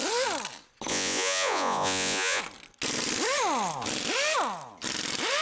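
Small electric screwdriver driving laptop bottom-cover screws, its motor whirring up in pitch and back down about six times in quick succession.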